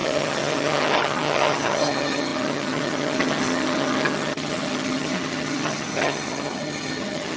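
SystemTM Opti-Joint V-8 finger-jointing machine running: a steady mechanical hum with a pulsing low tone and rushes of noise that swell and fade. The sound breaks off for a moment a little past halfway.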